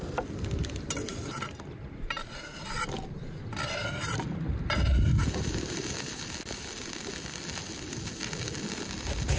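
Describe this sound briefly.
A kitchen knife cutting raw potatoes on a wooden cutting board: irregular sharp knocks of the blade on the board.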